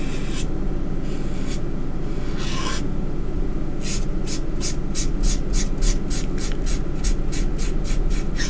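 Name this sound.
marker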